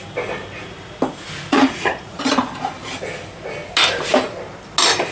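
Metal cookware and utensils clattering: a wok, a saucepan and a metal spoon knocking and clinking against each other and the stove in a handful of separate knocks, the loudest two about four and five seconds in.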